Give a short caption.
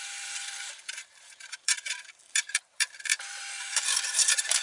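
Copper pipe being bent by hand over a pipe-bending spring: scattered clicks, scrapes and rubbing as the pipe is worked and the spring drawn out.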